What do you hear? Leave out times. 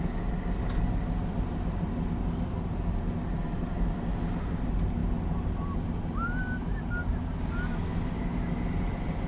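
Car engine and tyre rumble heard from inside the cabin while driving at a steady pace along a road, a constant low drone with no change in pace.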